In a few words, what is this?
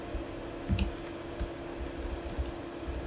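computer keyboard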